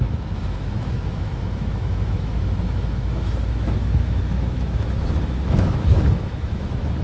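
Steady low rumble of a car driving on a wet road, heard inside the cabin. An oncoming car swishes past about six seconds in.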